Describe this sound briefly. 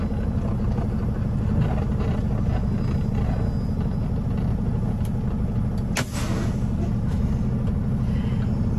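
Semi-truck's diesel engine heard from inside the cab, running at a low steady idle with a steady low rumble.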